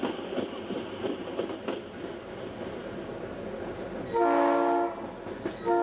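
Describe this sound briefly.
Diesel locomotive running along the track with steady wheel-and-rail noise and clicking over the rail joints.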